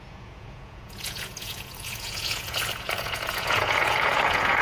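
Water poured from a plastic jug onto raw peanuts in a plastic bowl, splashing as the bowl fills. The pour starts about a second in and grows louder toward the end.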